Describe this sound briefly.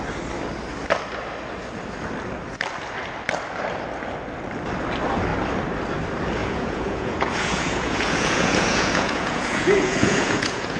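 Ice hockey skates scraping and carving on rink ice.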